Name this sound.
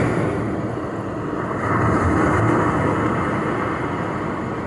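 waves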